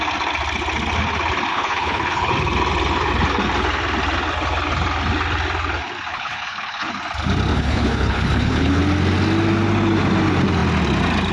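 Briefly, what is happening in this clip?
Sonalika DI 50 RX tractor's diesel engine running under load as the tractor works through deep mud onto a bank.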